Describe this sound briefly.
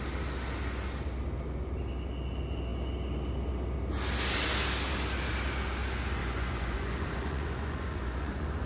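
Train air brakes hissing.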